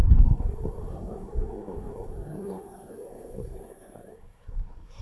Sound effects > Animals
A monster growling.
Creature, Growling, Monster